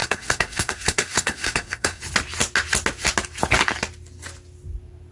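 A tarot deck being shuffled by hand, with a rapid run of card flicks and slaps that stops about three and a half seconds in. After that only a faint steady hum remains.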